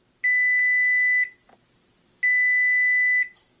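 GE Profile range's kitchen timer going off as it runs down to zero: two long beeps of about a second each, two seconds apart, on one steady high tone.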